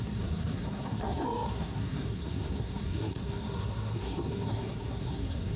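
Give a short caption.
Gamefowl chickens clucking faintly: a few short, scattered calls over a steady low background rumble.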